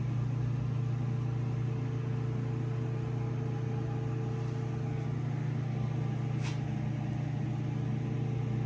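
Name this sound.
water pump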